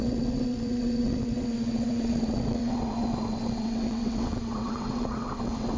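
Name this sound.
quadcopter drone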